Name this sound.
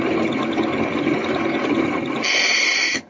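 drill press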